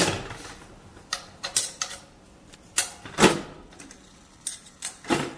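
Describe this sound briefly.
Irregular metallic clicks and clanks from a manual carousel screen printing press being handled: its aluminium screen frame, clamps and registration parts knocked and adjusted by hand.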